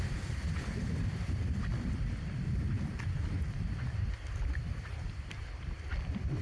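Irregular low rumble of wind buffeting the microphone, rising and falling in gusts.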